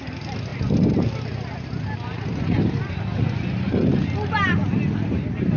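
A motor vehicle running with a steady low hum that grows louder from about a second in.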